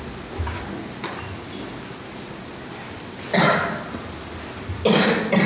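A person coughing: one cough about three and a half seconds in and a double cough near the end. Before that come two dull low thumps from the microphone stand being handled, one at the start and one about half a second in.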